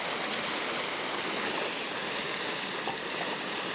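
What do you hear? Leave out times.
Water rushing steadily over a small cascade into a stream, a continuous full rush with a few brief dips in loudness.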